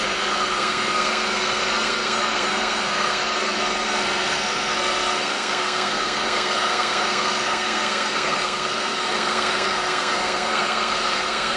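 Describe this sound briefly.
Vacuum cleaner running steadily, its hose nozzle held up to a spinning grinding wheel, with the motor of a home-built tool-and-cutter grinder running underneath while the wheel is dressed with a diamond dresser.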